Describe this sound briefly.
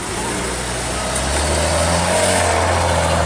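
Maserati Ghibli S Q4's twin-turbo V6 driving past at low speed.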